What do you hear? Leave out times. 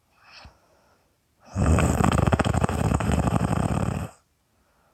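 A sleeping person snoring.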